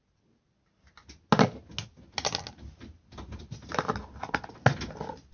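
Irregular run of clicks, taps and knocks, starting about one and a half seconds in, from hands handling the recording device right at the microphone.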